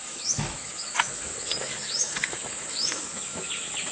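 Birds calling over a steady high-pitched insect drone: short whistled notes that sweep down in pitch come about once a second, with scattered chirps and clicks. A soft thump comes about half a second in.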